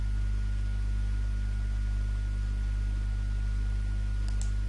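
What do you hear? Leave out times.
Steady low electrical mains hum on the recording.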